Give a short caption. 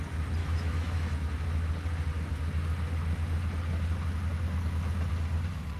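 Diesel engine of a heavy earthmoving machine running steadily, a low drone that barely changes in loudness.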